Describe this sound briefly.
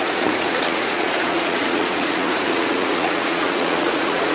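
Water running steadily in a cave, an even rushing hiss with no breaks.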